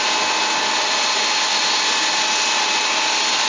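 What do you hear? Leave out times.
Steady whine and hiss of airliner jet engines, a high-pitched rushing noise with a few held tones and no rise or fall.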